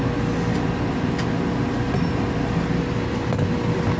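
Steady background noise with a faint, even hum, broken by a few light clicks; the sharpest click comes about three and a half seconds in.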